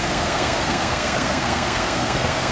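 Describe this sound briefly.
Steady, even rushing of flowing water with no splashes, knocks or other distinct events.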